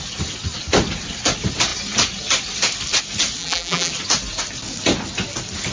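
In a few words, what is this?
kitchen clatter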